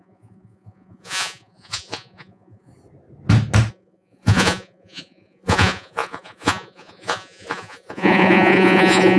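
Flat brass pieces knocking and clicking on a concrete surface as they are handled and laid down, several separate sharp knocks. A little over seven and a half seconds in, a drill press starts running loud and steady, drilling steel.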